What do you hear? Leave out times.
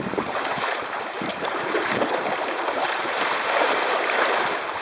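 Water rushing and splashing along the hull of a sailing kayak as it runs fast through choppy waves, mixed with wind buffeting the microphone.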